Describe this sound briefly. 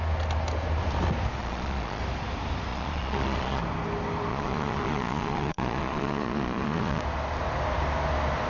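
Steady road traffic noise with a low rumble.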